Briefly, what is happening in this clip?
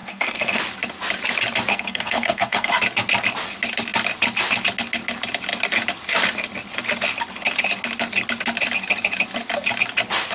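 Wooden spatula scraping and mashing soaked moong dal around a nonstick pan in rapid, irregular strokes, the dal frying in ghee over a medium flame as it is roasted for halwa.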